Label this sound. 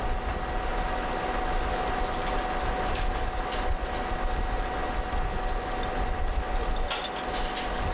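diesel engine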